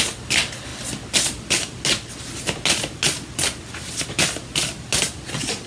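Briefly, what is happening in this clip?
A tarot deck being shuffled by hand.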